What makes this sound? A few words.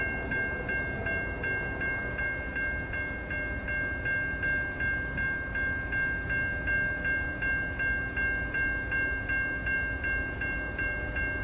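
crossing bell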